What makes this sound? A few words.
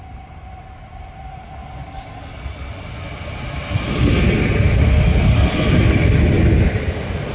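passenger train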